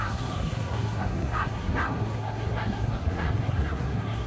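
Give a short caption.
Wind rushing over the microphone and the road rumble of a moving two-wheeler, a steady low roar throughout, with snatches of a woman's voice half buried under it.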